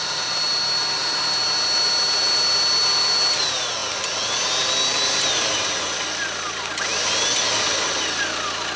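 Grizzly 8500 lb electric winch motor whining as it spools in the line. The high whine holds steady for about three and a half seconds, then drops away and twice rises and falls again as the winch is stopped and restarted in short runs.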